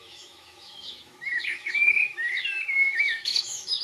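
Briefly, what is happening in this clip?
European goldfinch twittering: quick runs of bright chirps and warbled notes, louder in three bursts and scattered between, over a faint steady hum.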